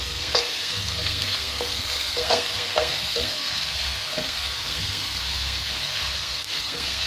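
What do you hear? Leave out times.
Sliced vegetables sizzling steadily as they are stir-fried in a metal wok on high flame, with a metal spoon tossing them and clicking against the pan now and then.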